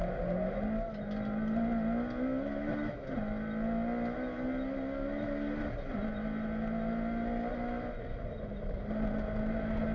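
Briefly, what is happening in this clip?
Honda Civic rally car heard from inside the cabin at full stage pace. The engine climbs through the gears with several quick upshifts, holds a steady high drone with road and tyre noise underneath.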